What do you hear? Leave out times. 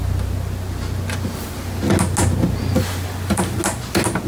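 Push buttons on a Miele G5500 SCI dishwasher's control panel clicking as they are pressed and released, often in quick pairs and clusters, to step through wash programmes and the delay-start setting.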